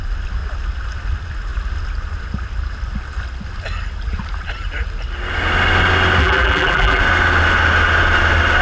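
Fast-flowing floodwater rushing past, with wind rumbling on the microphone. The rush gets louder and fuller about five seconds in.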